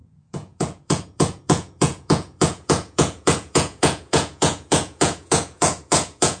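Hammer blows on wood overhead: a few light taps, then a steady run of about twenty hard strikes, roughly three a second, that stop near the end.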